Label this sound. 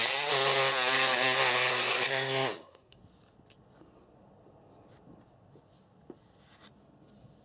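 electric motor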